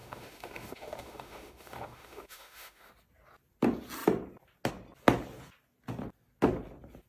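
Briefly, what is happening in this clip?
Glassware being packed in foam netting.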